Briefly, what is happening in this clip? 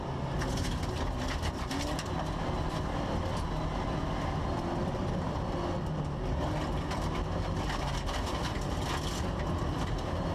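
A competition car's engine heard from inside the stripped cabin, its pitch rising and falling repeatedly as it is revved hard and shifted through the gears. Several times there are stretches of crackling rattle as gravel and stones strike the underside of the car.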